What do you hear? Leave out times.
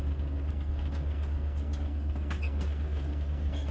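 Passenger train running, a steady low rumble with scattered sharp clicks.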